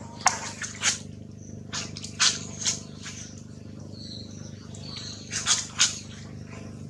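A few scattered short, faint clicks and rustles over a steady low background hum, from macaques shifting about on dry leaf litter.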